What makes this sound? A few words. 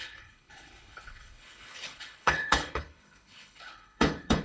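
folding shovel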